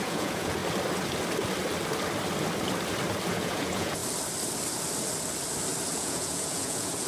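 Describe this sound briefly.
Water rushing steadily through a wooden weir and fish ladder and spilling down a small stream cascade.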